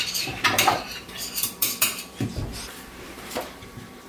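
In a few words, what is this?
glass bowl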